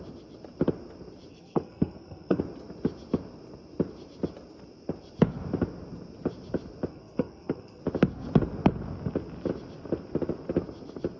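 Aerial fireworks shells bursting: an irregular run of sharp bangs, a few a second, with a quick flurry about two-thirds through.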